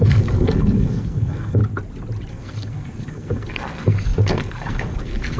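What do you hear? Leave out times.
One-person outrigger canoe being paddled on calm sea: water splashing and sloshing along the hull with the paddle strokes, with short knocks and a low rumble.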